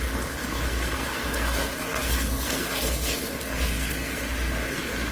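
Chicken breasts sizzling and bubbling faintly in oil in an enamel pot, with a few light scrapes of a fork as the pieces are turned.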